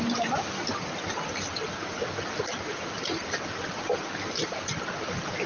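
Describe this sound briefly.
Creek water running steadily, with irregular small splashes and drips as hands work in the shallow water at the rocks.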